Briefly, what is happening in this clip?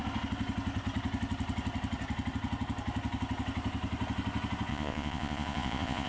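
Royal Enfield Himalayan's single-cylinder engine idling with an even pulse.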